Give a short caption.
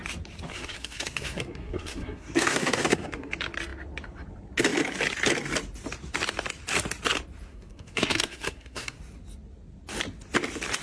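A run of close-up handling noises: crinkling and rustling packaging.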